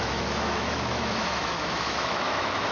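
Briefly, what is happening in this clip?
Fire truck's diesel engine running in the firehouse bay.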